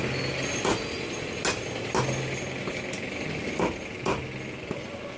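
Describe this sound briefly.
Heavy butcher's cleaver chopping duck meat and bone on a round wooden block: sharp chops at uneven intervals, often in quick runs of two to four.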